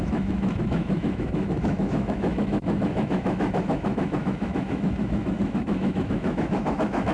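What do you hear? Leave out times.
Steam-hauled passenger train running, heard from a coach: a steady rumble.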